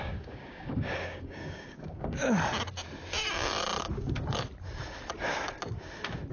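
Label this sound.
man groaning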